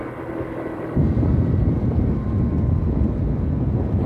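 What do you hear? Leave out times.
A motor vehicle's engine running steadily while moving, with wind noise on the microphone.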